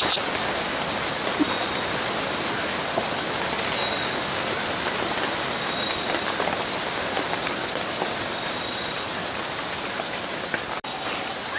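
Male strawberry poison dart frog calling, a rapid buzzing train of chirps about seven a second that stops under half a second in. After it, steady rainforest ambience with a thin, steady high-pitched tone and a few faint ticks, fading near the end.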